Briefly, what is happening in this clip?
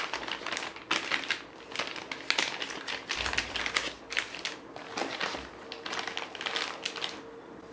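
Hands rummaging through a wicker storage basket, crinkling plastic sleeves and paper and knocking items lightly against each other as they are moved, in irregular rustles and small clicks.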